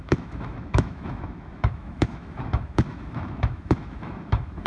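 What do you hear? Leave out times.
Aerial fireworks display.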